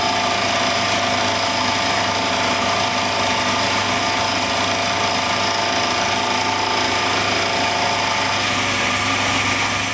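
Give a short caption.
Vertical milling machine starting up and running.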